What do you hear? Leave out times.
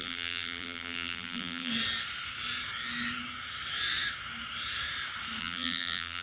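A night chorus of frogs and insects.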